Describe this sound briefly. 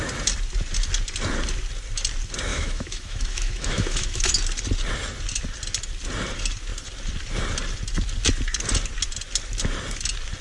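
Single-speed mountain bike being ridden over a dirt singletrack trail: a constant irregular run of knocks and rattles as the bike jolts over bumps, over a steady low rumble.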